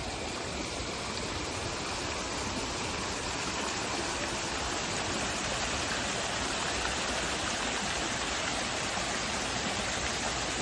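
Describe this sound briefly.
Fountain jets splashing into a shallow basin: a steady rush of falling water.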